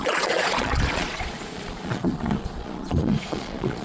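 Kayak paddle handled on the water: a few splashes and dull knocks of the paddle shaft against the kayak's hull as it is laid across the boat.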